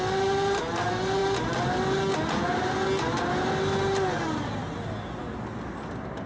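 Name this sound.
toy dart blaster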